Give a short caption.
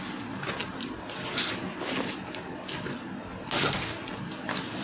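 Thin vinyl from a burst beach ball crinkling and tearing as it is handled and pulled apart.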